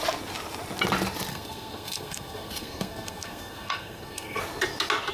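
Metal tongs clinking and scraping against a flat pan and a ceramic plate as grilled chilies and garlic are moved onto the plate: a scatter of light clicks and taps, the sharpest near the end.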